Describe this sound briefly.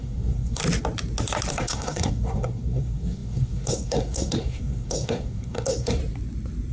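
Steady low rush of air and fan hum from a Trane ducted split air conditioner running, with many irregular sharp clicks and taps over it.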